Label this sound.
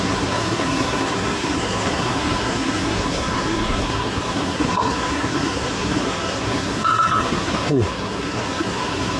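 creek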